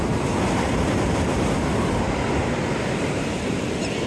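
Gulf of Mexico surf breaking and washing up the beach: a steady rush of waves that swells briefly about half a second in.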